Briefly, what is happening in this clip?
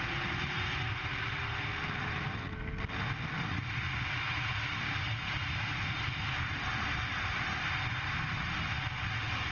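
Steady wind and road noise at riding speed on a Kawasaki Concours 1400 sport-tourer.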